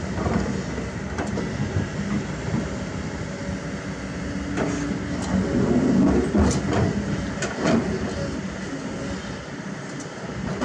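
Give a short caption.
Kobelco SK200 hydraulic excavator digging in a riverbed: its diesel engine runs steadily under load while the steel bucket clanks and scrapes against river rocks again and again, with water splashing as it digs.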